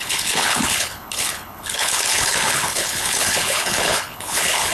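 Crinkling and crackling of a clear plastic bag as a bath bomb inside it is handled, in irregular bursts.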